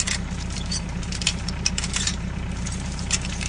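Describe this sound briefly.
A Kioti DK40se compact tractor's diesel engine idling steadily.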